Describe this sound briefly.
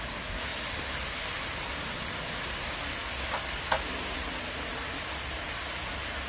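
Steady sizzling hiss of food cooking in a pot over an open fire.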